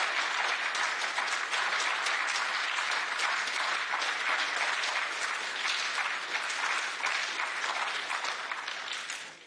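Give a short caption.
A large audience applauding, many people clapping together in a steady, sustained ovation.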